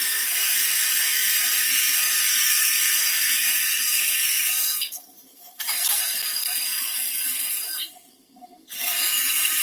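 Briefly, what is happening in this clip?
Powered surgical pin driver running as it drives a small steel pin through a dog's femur toward the distal condyle.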